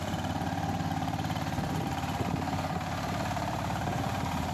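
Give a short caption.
Kirloskar power tiller's single-cylinder diesel engine running steadily while tilling a waterlogged, muddy field.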